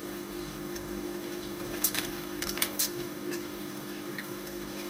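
A few faint, sharp clicks and taps bunched together about two to three seconds in, from a plastic syringe being picked up and handled over a partly disassembled film camera body. A steady low electrical hum runs underneath.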